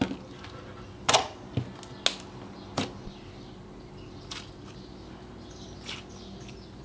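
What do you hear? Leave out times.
Clear gummy slime being stretched, folded and squeezed by hand, giving irregular sharp pops and clicks, some much louder than others.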